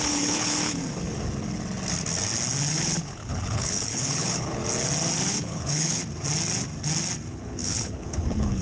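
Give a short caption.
Demolition derby car's engine, heard from inside the stripped-out cabin, revving up and down again and again as the car is driven around, its pitch rising and falling, over a steady high hiss.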